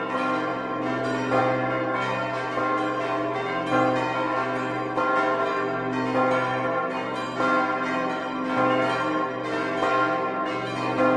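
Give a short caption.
Several church bells in a bell tower ringing together in a full peal.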